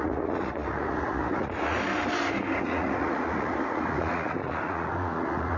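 Continuous low rumbling with a rushing noise over it, swelling briefly about two seconds in: the sky noise presented as a skyquake.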